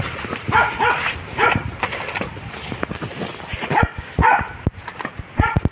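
Hunting dogs barking during a chase, in short groups of barks several times over. Sharp knocks and rustling come from someone pushing through brush.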